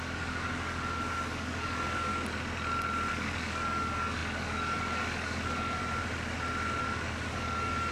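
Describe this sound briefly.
Twin-turboprop Mitsubishi MU-2's Garrett TPE331 engines running as it taxis: a steady high drone that sinks slightly in pitch.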